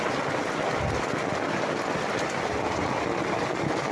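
Steady wash of water noise from floodwater covering a village lane, with rain falling on it.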